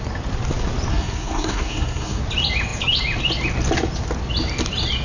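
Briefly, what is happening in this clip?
Grackles at a seed feeder: runs of short, descending chirping calls, with scattered sharp taps of beaks and feet on the wooden tray.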